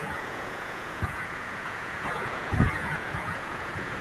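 Steady background hiss with a faint tap a little over a second in and a short low thump just before three seconds in.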